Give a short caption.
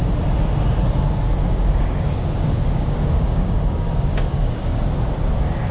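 Scania P410 truck's engine and road noise heard from the driver's cab while driving, a steady low rumble.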